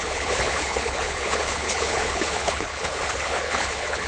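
Many large fish thrashing and splashing at the water's surface, crowded inside a drawn-in seine net, in a continuous churning rush. A few sharper slaps stand out about two and a half to three seconds in.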